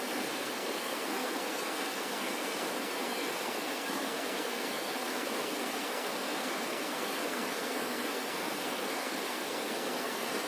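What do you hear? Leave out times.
Steady, unbroken rushing noise with no distinct events, like running water.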